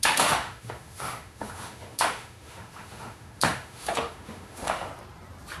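Plastic makeup compacts clacking together and against a tiled tabletop as they are picked up and stacked. About half a dozen separate knocks, the loudest just after the start, about two seconds in and a little past three and a half seconds.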